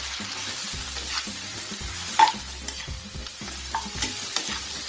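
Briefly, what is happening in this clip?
Parboiled beef ribs with onion and ginger sizzling in a nonstick pan while a metal spoon stirs them. A few sharp clinks of the spoon against the pan stand out.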